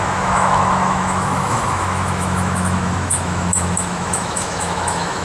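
Hummingbird at a feeder: a run of short, very high chips, about two or three a second and loudest in the middle, over a low steady hum of its wings that fades out about three and a half seconds in. Light wind on the microphone.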